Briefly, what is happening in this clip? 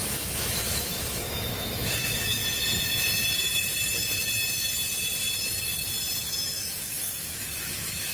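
Double-stack intermodal freight train's container well cars rolling past with a low rumble, the wheels squealing in several steady high-pitched tones.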